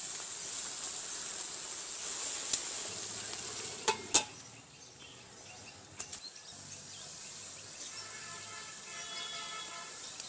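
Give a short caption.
Bottle gourd and fish curry sizzling in a karahi, with a spatula stirring.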